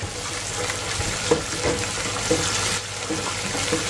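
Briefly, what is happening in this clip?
Wontons deep-frying in the hot oil of a stainless steel electric deep fryer, set to its highest heat.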